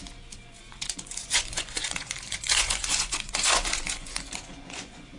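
Foil wrapper of a Panini Recon basketball card pack being torn open and crinkled by hand, in a few short rips, the loudest nearly three and nearly four seconds in.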